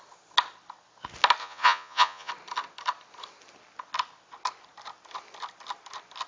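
Small screwdriver turning out the tiny screws that hold a graphics card's backplate to its circuit board: light, irregular clicks and ticks, a few a second.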